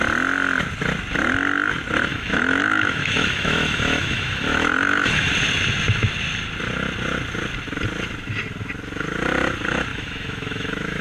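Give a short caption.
Dirt bike engine revving in repeated bursts as the throttle is opened and closed, its pitch rising with each burst and dropping back between them.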